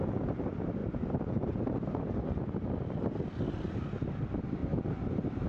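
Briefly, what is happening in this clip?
Steady rumble of a moving vehicle heard from inside it: engine and road noise. A higher hiss in the first moment cuts off suddenly.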